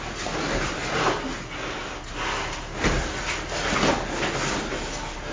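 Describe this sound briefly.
Two grapplers' bodies and gis scuffing and bumping on a foam mat during a jiu-jitsu roll: irregular rustles and soft thuds.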